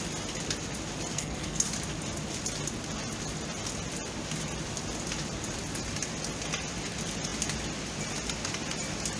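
Steady rain falling, with many separate drops ticking sharply against the even hiss. The sound cuts out completely for a split second near the end.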